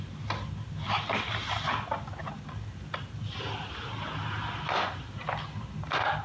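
Hands working at toy packaging in a cardboard box: light rustling and scraping with scattered small clicks, and two sharper clicks about four and a half and five and a half seconds in, over a faint steady low hum.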